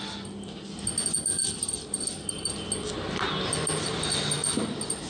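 Rolling pin working puri dough on a stone board, with bangles and rings clinking in short bursts of light taps, and a short rising squeak about three seconds in.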